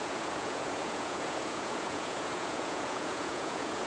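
Small waterfall on a forest river, its water rushing loud and steady, an even noise that covers everything else.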